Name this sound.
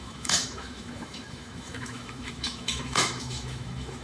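flintknapping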